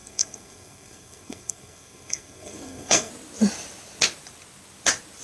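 Sharp slaps of hands striking each other or the face while signing: three loud ones about a second apart in the second half, with a few fainter ticks before them.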